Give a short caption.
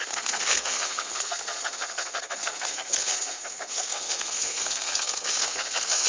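Truffle-hunting dog panting hard while scratching at the soil with its paws, digging out a white truffle it has found.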